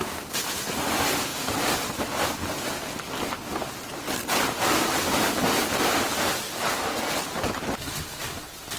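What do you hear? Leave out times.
Fresh-picked tea leaves, a plastic woven sack and a tarp rustling loudly as the leaves are spread out by hand and poured from the sack onto a pile. The rustling comes in waves with brief pauses.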